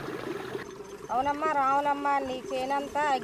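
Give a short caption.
A woman talking in Telugu.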